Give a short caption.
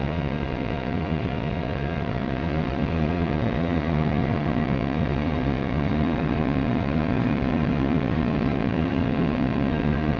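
Helicopter in flight, heard from inside the cabin: a steady, loud rush of engine and rotor noise with a constant hum.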